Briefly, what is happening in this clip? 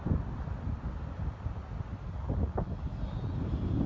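Wind buffeting the microphone of a camera riding in a moving car, with the car's road noise underneath.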